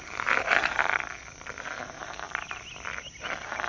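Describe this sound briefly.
A dense chorus of rapidly pulsing animal calls, swelling and fading in waves.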